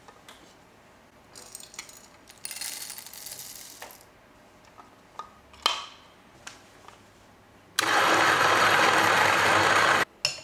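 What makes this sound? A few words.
coffee grinder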